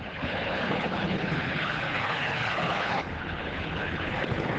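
Steady rushing engine noise, like a distant aircraft or traffic, that cuts off sharply about three seconds in and leaves a quieter background rumble.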